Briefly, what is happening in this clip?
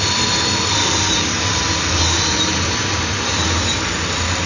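Miniature four-cylinder OHV diesel engine model running steadily on its small electric drive, a continuous mechanical whir of motor, gears and valve train with a thin high-pitched whine over a low hum.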